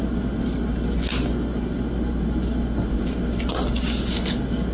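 Cork fabric being folded over and pressed down by hand onto double-sided sticky tape: faint rustling and light taps, with a sharp click about one and a half seconds in and a couple of softer ones near the end, over a low steady hum.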